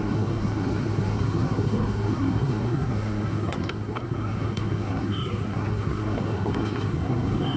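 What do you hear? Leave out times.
Street-food stall ambience.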